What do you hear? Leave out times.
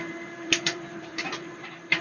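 Mustard oil expeller with its 25 hp motor running under load.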